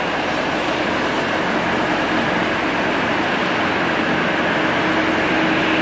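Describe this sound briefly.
Boeing 777-300ER's GE90 turbofan engines heard from a distance during landing and rollout: a steady jet rush that slowly grows louder.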